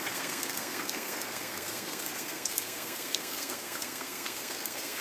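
Fairly heavy rain falling steadily: a dense, even hiss with scattered sharp ticks of drops.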